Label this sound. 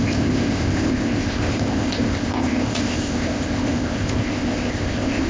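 background hum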